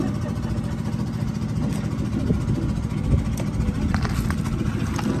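An engine idling steadily with an even low throb, with a few short knocks and slaps as live catfish are grabbed and shifted in the pile.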